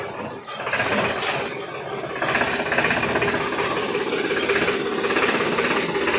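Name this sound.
tractor engine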